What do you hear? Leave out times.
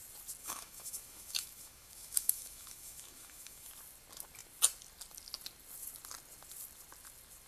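A person chewing and biting food while eating rice with her fingers, close up. There are many short, sharp mouth clicks.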